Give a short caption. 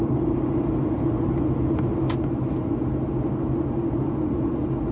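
Boeing 737 MAX jet engines and airflow heard from inside the cabin: a steady, loud drone with a low hum, and a few faint ticks.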